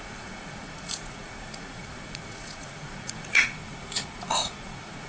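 Snow crab leg shell snapped apart by hand: one sharp crack a little past halfway, with a few fainter clicks of shell being handled around it.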